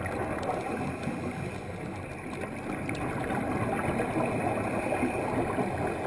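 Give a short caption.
Muffled underwater noise through a sealed camera housing: the gurgling rush of a scuba diver's exhaled bubbles from the regulator, swelling and fading in slow waves.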